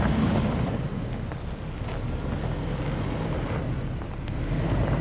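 Midsize pickup truck's engine running under load as it crawls up a steep dirt hill in four-wheel-drive low with the rear differential locked.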